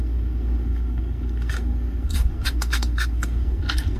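Photo print and cardstock being handled and slid on a scrapbook page: a quiet start, then from about halfway a quick run of short crisp paper scratches and clicks, over a steady low hum.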